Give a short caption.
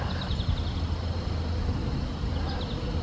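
Outdoor ambience: a steady low rumble, with a couple of short, faint bird chirps.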